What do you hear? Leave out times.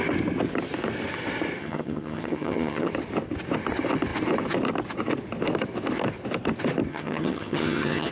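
Irregular plastic clicks, scrapes and rattles of hands and a screwdriver working at the blower motor module under the dash of a 2000 Jeep Grand Cherokee WJ, loosening it and pulling it and its wiring connector out of the HVAC housing.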